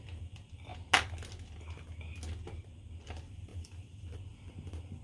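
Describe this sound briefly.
Water-filled plastic zip bag crinkling and rustling as sharpened colored pencils are pushed through it.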